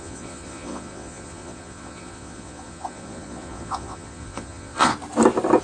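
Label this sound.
loudspeaker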